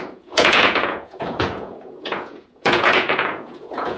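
Foosball table in play: sharp wooden and plastic knocks of the ball and rod men striking and the rods banging against the table, in two loud clusters about a second in and near three seconds, with lighter knocks between.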